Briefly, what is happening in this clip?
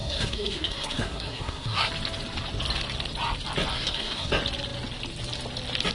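Muscovy ducks dabbling their bills in shallow water and wet mud: a steady crackling and sizzling with many small, quick clicks.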